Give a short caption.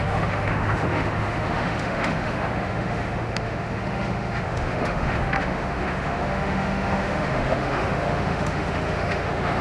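An M813 6x6 truck's Cummins 250 inline-six diesel runs steadily as the loaded truck drives off.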